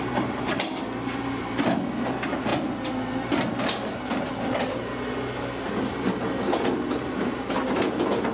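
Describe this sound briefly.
Caterpillar long-reach excavator running with a steady engine hum as it swings its boom and works its bucket into the brush on the canal bank.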